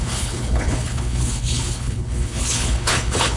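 A grooming comb drawn through a Yorkshire Terrier's long silky coat: soft rustling strokes, with two sharper ones near the end, over a low steady hum.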